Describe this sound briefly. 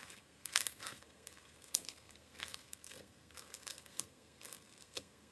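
Hands kneading and stretching slime packed with foam beads, glitter and crushed makeup pieces in a glass bowl: an irregular run of small crackles and crunches.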